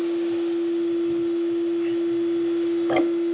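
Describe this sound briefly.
A steady hum at one pitch throughout.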